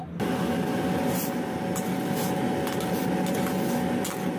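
A pot of soup at a rolling boil, bubbling steadily while a metal ladle stirs it, with a few light clinks of the ladle against the steel pot over a steady hum. The bubbling and hum start suddenly a moment in.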